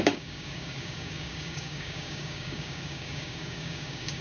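A few sharp knocks of a hard plastic storage box being handled and turned, then a steady low mechanical hum.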